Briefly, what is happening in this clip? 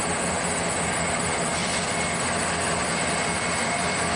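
Diesel locomotives leading a double-stack freight train, approaching: a steady rumble of engines and wheels that grows slowly louder.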